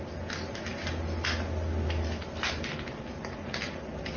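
Fingers picking at and peeling the tight inner seal of a plastic supplement bottle: a few faint, scattered clicks and crackles.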